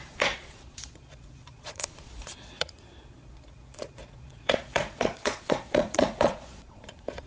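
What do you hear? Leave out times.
Claw hammer striking a steel wood chisel, cutting a recess into a wooden door jamb. A few single strikes.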